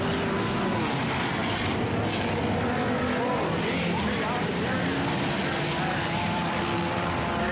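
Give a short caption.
Several race car engines running and revving at once, rising and falling in pitch as the cars lap the dirt oval.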